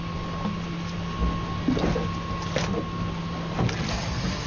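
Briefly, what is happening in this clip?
Boat engine running steadily with a low hum, under scattered knocks and scrapes from a knife filleting a yellowfin tuna on the deck.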